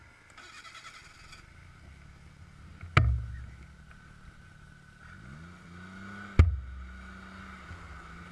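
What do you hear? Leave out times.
Snowmobile running along a trail.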